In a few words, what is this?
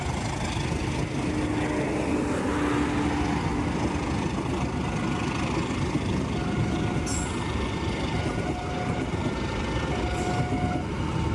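train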